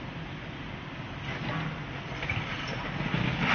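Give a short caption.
A hydraulic excavator's diesel engine running steadily while it tears into an old wood-frame house.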